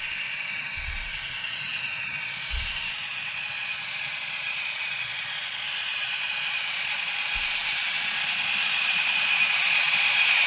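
TT-scale Piko BR 131 model diesel locomotive running on track: a steady whine with mechanical clatter that grows steadily louder over the second half.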